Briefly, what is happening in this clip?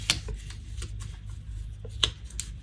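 Paper planner sticker being peeled up from the page and pressed back down by fingertips: faint paper rustling with a few sharp clicks.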